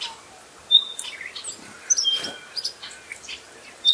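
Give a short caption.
Several wild woodland birds calling: many short, sharp chirps.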